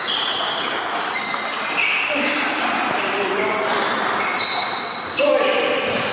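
Table tennis play in a large hall: celluloid balls clicking off bats and tables at several tables, with many short high pings and squeaks scattered through, over a steady murmur of voices.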